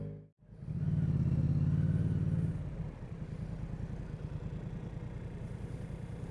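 Motorcycle engine heard from the rider's seat. It cuts out completely for a moment about half a second in, runs strongly for about two seconds, then drops about three seconds in to a steady, rapidly pulsing idle while stopped in traffic.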